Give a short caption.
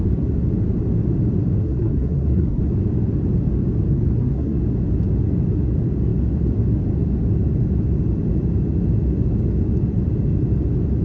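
Steady low rumble inside the cabin of an Airbus A330-300 climbing out after takeoff: its Rolls-Royce Trent 772 turbofan engines and the airflow, heard from a window seat beside the wing, with a faint steady high whine over it.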